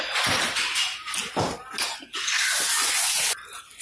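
Close-up eating noises: irregular crackling and clicking of chewing near the microphone, then a steady hiss of about a second, starting a little past the middle.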